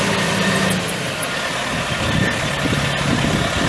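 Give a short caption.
The Caterpillar C12 inline-six turbo diesel of a Freightliner FLD120 semi truck running.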